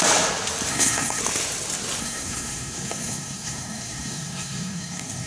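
A single shot at a whitetail deer: one sharp, loud crack just after the start with a smaller crack a moment later, then scattered snapping and crackling in the leaves over the next few seconds.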